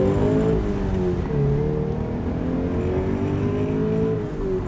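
Vortech-supercharged Scion FR-S's flat-four engine pulling under acceleration, heard from inside the cabin. The revs sag in the first second, climb steadily from about one and a half seconds in, and drop near the end.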